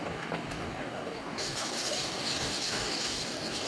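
Hair being washed at a basin: faint handling sounds, then a steady hissing rush of water and rubbing through wet hair starts suddenly about one and a half seconds in.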